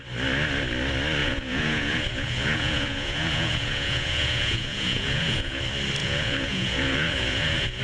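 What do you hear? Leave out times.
Dirt bike engine under race throttle, heard from a helmet-mounted camera, repeatedly revving up and dropping as the rider shifts and rolls off. There are a few brief cuts in the throttle along the way, along with wind and track noise.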